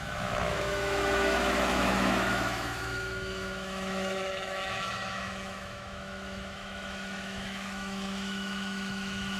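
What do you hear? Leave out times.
Electric radio-controlled scale model helicopter, a Lockheed XH-51N replica with a 2 m main rotor, in flight: a steady hum from the rotor and electric drive with a whine of several fixed tones.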